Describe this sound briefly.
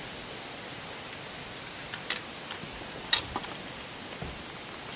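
A few scattered sharp crackles of dry leaves and twigs.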